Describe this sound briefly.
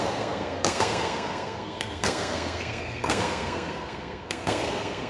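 Badminton rackets striking a shuttlecock back and forth in a fast doubles rally.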